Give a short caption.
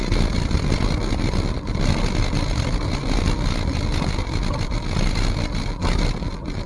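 Wind buffeting the microphone while riding a bicycle, heard as a low, uneven rumble with a few knocks.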